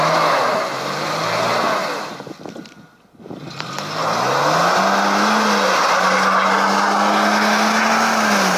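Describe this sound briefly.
Mercedes-Benz M-Class SUV engine revving hard while its wheels spin in deep mud, the car stuck. The revs climb, hold and fall back in three spells.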